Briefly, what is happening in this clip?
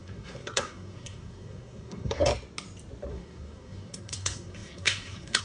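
Snow crab leg shells being cracked and snapped apart by hand: a string of sharp cracks and clicks.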